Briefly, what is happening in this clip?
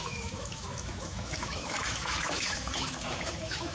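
Water splashing and sloshing in a plastic basin as a baby monkey is washed by hand, coming in irregular bursts with short quieter lulls.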